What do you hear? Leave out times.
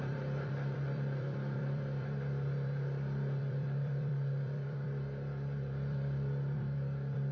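Experimental noise piece: a loud, steady low drone holding two low tones, with a dense, grainy hiss layered over it.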